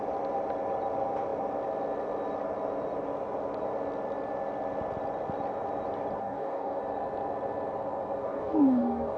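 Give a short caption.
Steady mechanical hum of running factory machinery, holding several even tones with no cutting strokes.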